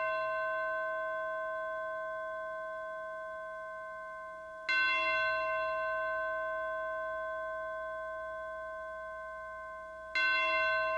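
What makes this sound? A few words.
bell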